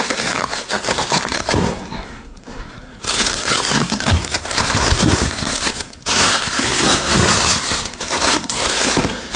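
Black plastic stretch wrap on a pallet crinkling and rustling as it is handled and cut open with a knife. Scattered clicks at first, then the crinkling turns loud and continuous about a third of the way in, with a short break about two-thirds through.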